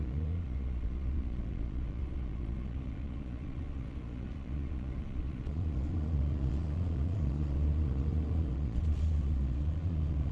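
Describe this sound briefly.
City bus heard from inside the cabin while driving: a steady low engine and road rumble that swells and eases a few times with speed.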